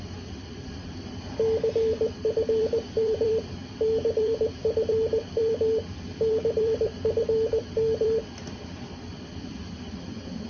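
Morse code (CW) practice tone: a single steady mid-pitched beep keyed on and off in dots and dashes. It starts about one and a half seconds in and runs for about six and a half seconds in three short runs of characters with brief pauses between them.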